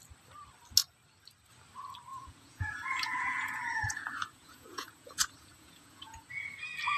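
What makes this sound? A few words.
rooster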